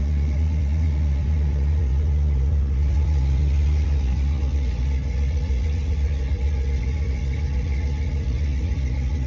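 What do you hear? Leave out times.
1982 Chevrolet C10 pickup's engine idling loudly and steadily.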